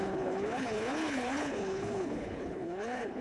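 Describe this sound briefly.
Midget race car engine heard from the cockpit at racing revs, its pitch climbing and falling over and over as the driver accelerates out of the turns and lifts into them, over a rush of wind and dirt-track noise.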